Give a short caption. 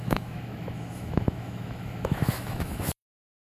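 Steady low hum of background room noise.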